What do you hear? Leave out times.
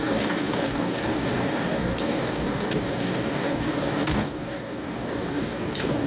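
Kitchen sink sprayer hissing as it sprays water onto the dry potting soil of a plastic seed-starting tray.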